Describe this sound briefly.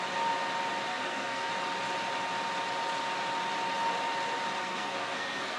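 Steady mechanical drone of running work-site machinery, such as idling trucks and crane equipment.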